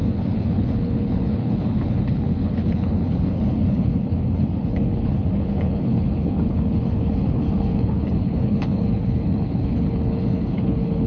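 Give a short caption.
Airliner cabin noise at a window seat over the wing on approach: the engines and rushing air make a loud, steady noise, with a constant hum near one pitch running through it.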